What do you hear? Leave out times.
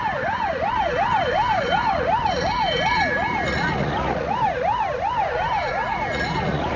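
Emergency-vehicle siren in a fast yelp.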